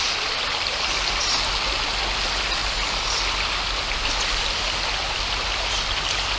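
Shallow river water flowing steadily over a riffle, a low, even rush.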